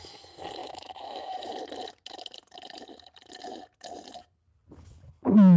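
A man drinking from a cup held close to the microphone: a run of gulps and liquid noise, breaking into shorter swallows and stopping about four and a half seconds in.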